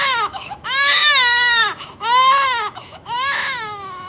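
Infant crying: four cries in a row, each rising and then falling in pitch, the last one quieter and trailing off.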